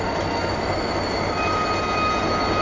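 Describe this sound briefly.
Diesel freight locomotive and train approaching, growing louder. High-pitched squealing from the wheels comes first.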